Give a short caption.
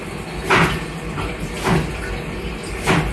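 Water in a bathroom sink basin and drain.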